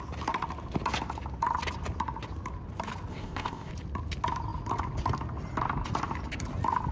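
Handball rally: a rubber ball slapped by hand and smacking off the wall, a string of sharp, irregularly spaced hits.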